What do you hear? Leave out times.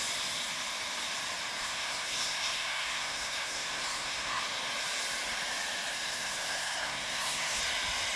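Steam hissing from Rio Grande K-37 Mikado steam locomotive 497, steady and growing gradually louder over the first two thirds.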